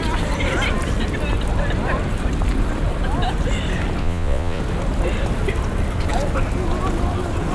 dortmund, ostenhellweg, city shopping zone
in the city shopping zone at noon, pedestrians passing by on the hard stone pavement
soundmap nrw - social ambiences and topographic field recordings
29 April, 10:23